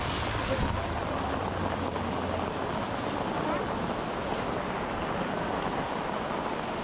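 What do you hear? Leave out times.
Heavy tropical downpour: a dense, steady hiss of rain falling on a wet street and on roofs and tarpaulins.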